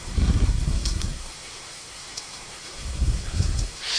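Someone typing on a computer keyboard during a touch-typing key drill: a few faint, separate key clicks. A low rumbling noise swells twice, about half a second in and again near the end.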